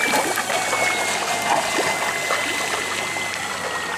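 Thin, distant whine of the E-flite Carbon Cub SS's electric motor, slowly dropping in pitch as the float plane throttles back to land. Under it, small water trickling and lapping sounds.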